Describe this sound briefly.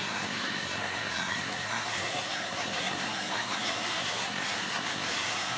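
Diesel-electric freight locomotives approaching under power.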